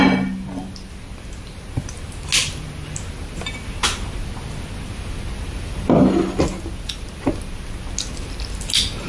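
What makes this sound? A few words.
dishes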